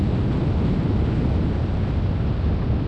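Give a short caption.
Heavy wind buffeting on the microphone of a motorcycle riding at road speed, with engine and road rumble underneath.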